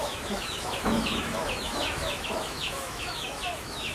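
Birds chirping: a steady run of short, high, falling chirps, about three or four a second.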